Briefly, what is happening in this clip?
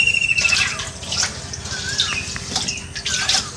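Forest wildlife.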